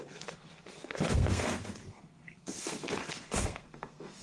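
Cardboard firework-cake boxes being handled: several rustling, scraping stretches as a cake box slides out of its shipping carton and is stood on the table, with a knock near the end as it is set down.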